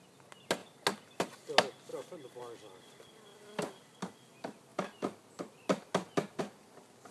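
Honeybees buzzing close by, with a run of sharp taps and knocks, about two a second, as wooden hive parts and the bee package are handled.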